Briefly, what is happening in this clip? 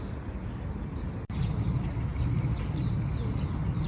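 Outdoor ambience with a steady low rumble and small birds chirping now and then.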